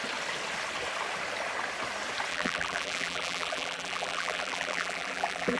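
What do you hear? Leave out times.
Shallow stream running steadily over rocks.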